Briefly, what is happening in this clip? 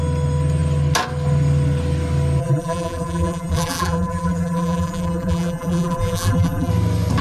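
Flatbed tow truck running steadily with a low hum and a constant whine, while tie-down straps and hooks clatter with scattered clicks and knocks as the motorcycle is secured on the bed.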